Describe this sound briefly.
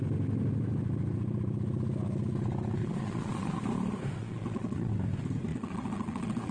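Honda Vario scooter's single-cylinder four-stroke engine running through a newly made open racing exhaust, revved up several times and dropping back to idle between the blips.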